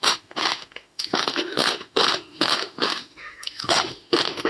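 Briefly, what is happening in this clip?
Ice coated in passion fruit pulp being chewed close to the microphone.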